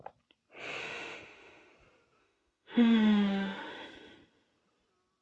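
A woman's deep in-breath, then a long sighing out-breath that starts voiced and trails off into breath. A few faint lip clicks come just before.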